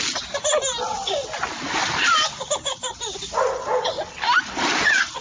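Water splashed by hand in a shallow inflatable kiddie pool, several splashes in a row.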